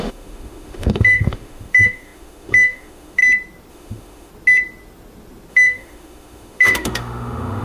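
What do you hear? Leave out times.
Microwave oven being loaded and started.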